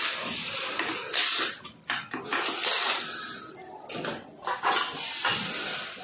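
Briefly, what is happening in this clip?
Cordless drill-driver whirring in many short bursts as it backs the screws out of an electric scooter's deck cover.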